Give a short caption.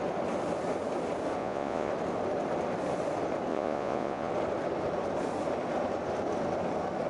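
Gauge 1 model train running on the layout's track.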